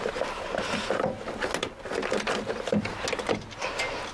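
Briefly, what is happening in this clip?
Plastic engine cover being wrestled free by gloved hands: a busy run of clicks, knocks and rustling scrapes of hard plastic against the engine's hoses and fittings.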